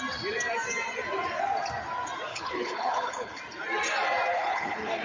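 Basketball being dribbled on a hardwood gym court amid a steady din of crowd voices, with short knocks of the ball and shoes on the floor. A brief high-pitched squeal, the loudest sound, comes just before the end.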